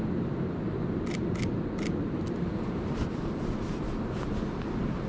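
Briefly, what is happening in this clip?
Steady low rumble and hum of an underground train platform.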